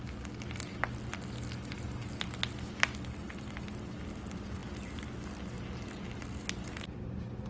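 Fish in a masala sauce on a banana leaf sizzling in a frying pan, with scattered sharp pops and crackles over a steady low hum. The hiss thins out about six and a half seconds in.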